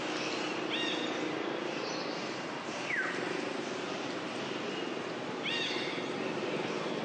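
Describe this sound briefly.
Outdoor ambience: a steady low background hum.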